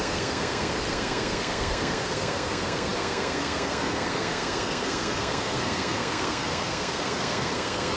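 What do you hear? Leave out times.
Steady rush of water falling down a dam wall, an even hiss that doesn't change.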